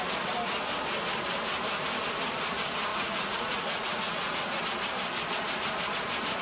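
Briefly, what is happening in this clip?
Bana fireworks burning: a loud, steady hissing rush of sparks with fine, rapid crackling, with crowd voices under it.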